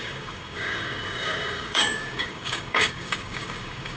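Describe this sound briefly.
Metal tools and parts clinking as they are handled on a workbench.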